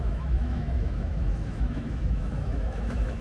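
Steady low rumble of outdoor city ambience with faint voices in the background.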